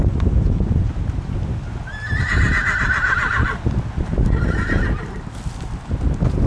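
A horse whinnies: one long wavering call about two seconds in, then a shorter one about four and a half seconds in. Beneath it run the dull thuds of horses' hooves trotting on soft arena dirt.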